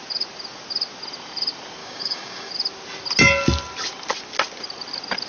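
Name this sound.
brake drum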